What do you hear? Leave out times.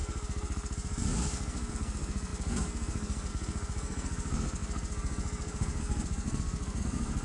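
Trials motorcycle engine idling steadily.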